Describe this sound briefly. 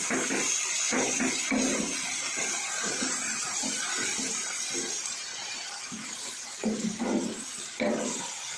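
Rice vermicelli and vegetables stir-frying in a pan: a steady sizzle, with the spatula scraping and tossing the noodles and a few sharp knocks against the pan.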